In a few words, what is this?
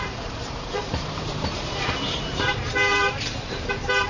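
meat cleaver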